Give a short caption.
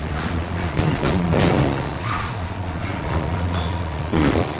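Boxing sparring.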